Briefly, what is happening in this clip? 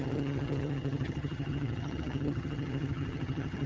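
Four-wheeler ATV engines running steadily while riding a rough dirt trail, heard from the rider's own quad, with some clatter.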